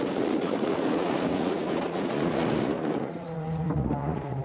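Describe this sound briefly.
Renault Clio rally car driving through at speed, a loud rushing of engine and tyres mixed with wind buffeting the microphone.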